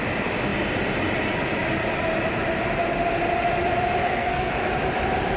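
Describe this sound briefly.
W7 series Shinkansen train pulling out of the station.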